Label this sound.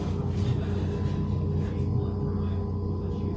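breathing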